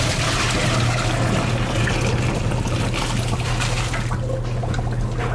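Pasta water poured from a pot through a stainless steel colander into a steel sink: a steady rush of water that thins out about four seconds in to trickles and drips as the spaghetti slides out.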